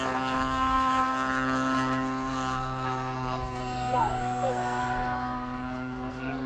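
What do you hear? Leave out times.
T-28 Trojan's propeller engine droning steadily in flight, its pitch sliding down and back up several times as the plane passes and manoeuvres overhead.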